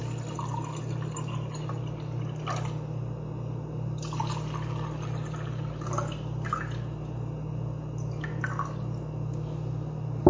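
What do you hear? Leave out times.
Water pouring and dripping from a glass jug into ceramic mugs, with a few light clinks and a steady low hum underneath.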